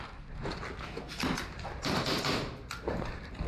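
Sharp knocks and clacks, one about a second in and another about two and a half seconds in, with a short burst of scraping or rustling between them.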